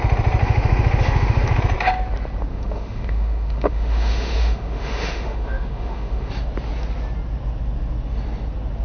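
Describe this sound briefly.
KTM 390 Adventure's single-cylinder engine idling.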